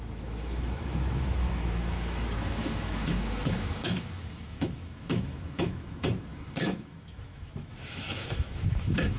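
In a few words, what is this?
power tool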